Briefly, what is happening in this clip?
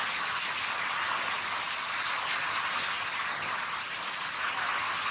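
Heavy rain falling steadily, an even hiss of drops on the wet yard and surfaces.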